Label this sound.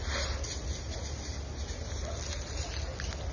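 rustling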